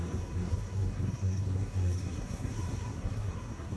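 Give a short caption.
Busy street traffic: cars and buses running past in a steady rumble.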